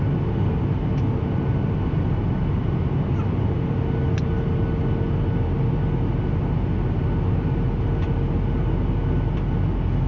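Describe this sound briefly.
Steady cabin noise inside a Boeing 737-800.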